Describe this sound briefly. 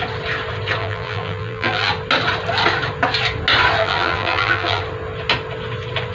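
Spatula scraping and clicking against a wok while frying spice paste is stirred, over a faint sizzle and a steady hum.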